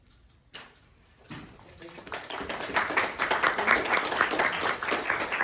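A small audience clapping, starting about one and a half seconds in and swelling to a steady applause.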